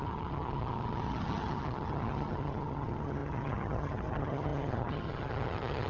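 Riding a motorbike along a road: steady wind rush on the microphone over the bike's running engine.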